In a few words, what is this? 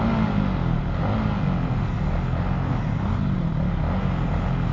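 motorcycle engine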